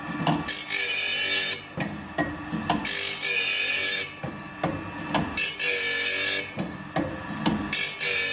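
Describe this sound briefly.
Diamond grinding wheel of an OSW-5M saw-sharpening machine grinding the teeth of a carbide-tipped circular saw blade one after another.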